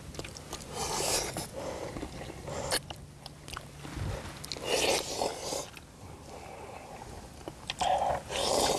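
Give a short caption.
Close-up eating sounds of people chewing, biting and slurping saucy braised chicken legs, with scattered sharp clicks.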